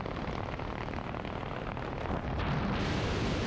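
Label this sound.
wind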